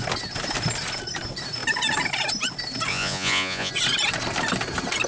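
Large cardboard boat hull scraping and creaking as several people tip it onto its side, with feet shuffling: an irregular run of short squeaks, scratches and knocks.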